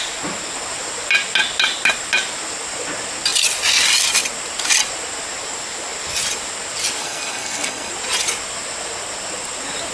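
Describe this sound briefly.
Intermittent handling noises.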